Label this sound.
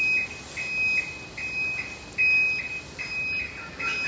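indicator buzzer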